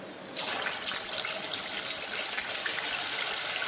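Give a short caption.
Hot oil in a frying pan hissing faintly with a few small pops.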